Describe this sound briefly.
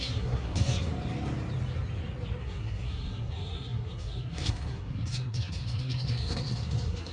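Pineapple green-cheeked conures chirping and squawking in short calls, with bursts of wing flapping, over a steady low hum.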